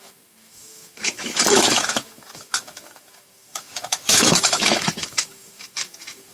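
Handling noise: rustling and clattering in two bursts, about one and a half seconds in and again about four seconds in, as toys and the camera are moved about close to the microphone.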